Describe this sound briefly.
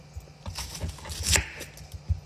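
An onion being peeled by hand and cut with a chef's knife on a thick wooden cutting board.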